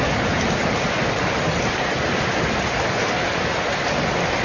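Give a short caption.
Steady heavy rain, an even hiss of drops, with low rumbles of thunder now and then.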